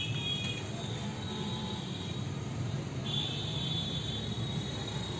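Steady roadside street noise: a low rumble of traffic with indistinct background voices and a faint high whine that comes and goes.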